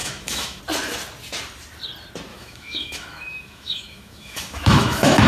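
A basketball bounce at the start, then a quiet stretch with a few short, high bird chirps. From about four and a half seconds in come loud thuds and scuffing from the basketball and players' feet.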